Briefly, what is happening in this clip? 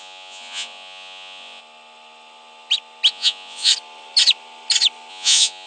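Duckling peeping.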